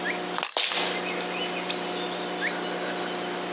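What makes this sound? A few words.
air rifle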